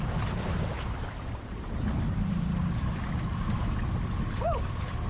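Wind buffeting the microphone over choppy waves around a fishing boat: a loud, steady low rumble.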